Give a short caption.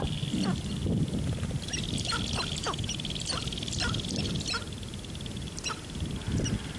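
Sharp-tailed grouse calling: many short clucks and cackles from several birds, overlapping throughout.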